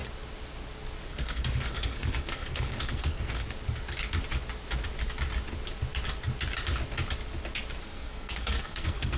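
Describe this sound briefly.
Typing on a computer keyboard: a fast, irregular run of key clicks with brief pauses between bursts of words.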